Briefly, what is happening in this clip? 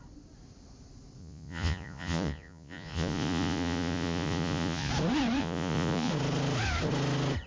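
Motors of a Cinelog35 FPV cinewhoop spinning while it sits on the ground.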